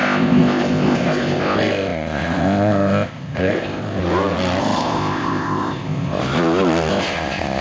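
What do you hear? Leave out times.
Kawasaki motocross bike's engine revving hard and dropping back again and again as it is ridden round a dirt track, its pitch climbing and falling with each throttle change. The sound breaks off sharply a few times.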